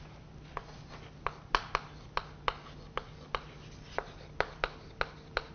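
Chalk writing on a blackboard: a string of sharp, uneven taps, about two a second, as each stroke hits the board, over a faint steady room hum.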